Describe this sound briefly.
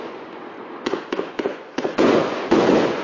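Prestigious Pyrotechnics 'Convulsion' multi-shot firework going off: a run of loud shots and bursts, many coming as quick clusters of rapid pops, with only short lulls between volleys.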